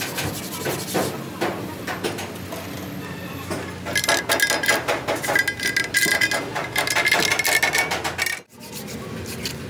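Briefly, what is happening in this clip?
A putty knife and a spreader scraping filler paste across a steel tractor wheel plate in quick repeated strokes.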